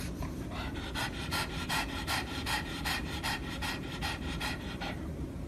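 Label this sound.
dog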